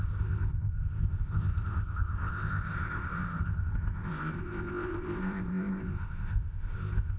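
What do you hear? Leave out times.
Racing kart engine at full throttle from on board, its note climbing along the straights and dropping off into the corners several times, over a steady low rumble.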